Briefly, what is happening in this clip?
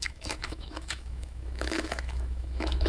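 Close-up chewing and crunching of a mouthful of rice with petai beans, squid sambal and salted fish, with many sharp wet mouth clicks.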